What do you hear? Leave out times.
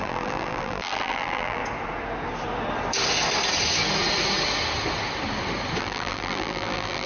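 Shop scissor lift raising a Volkswagen Kombi bus.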